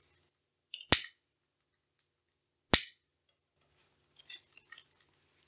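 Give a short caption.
Light paper rustling.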